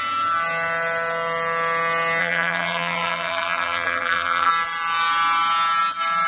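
Five-axis CNC router spindle whining steadily as its cutter mills a solid wood workpiece; the pitch shifts slightly a couple of times as the head moves.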